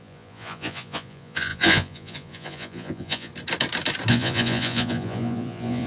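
Light clicks and rattles of a thin wood-strip lampshade being handled and fitted onto a lamp's wire harp. A low steady hum comes in a little past halfway.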